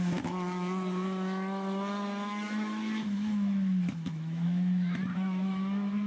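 Volkswagen Golf Mk2 rally car's engine running hard at high revs through a double bend, its pitch dipping briefly about half a second in and twice more later, each dip with a sharp crack. The sound cuts off suddenly near the end.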